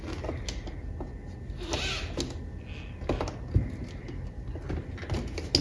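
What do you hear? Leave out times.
Utility knife cutting a piece of rubber fuel line by hand, with scattered small clicks, taps and short scrapes of handling on the workbench.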